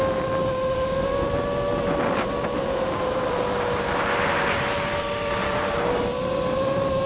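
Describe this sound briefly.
A Nazgul Evoque F5 five-inch freestyle FPV quadcopter's brushless motors and propellers whining steadily. The pitch wavers up and down with the throttle. The sound is picked up by the onboard camera, with rushes of wind noise swelling several times.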